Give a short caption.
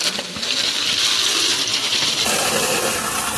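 Lego 9V train running along plastic track with metal rails.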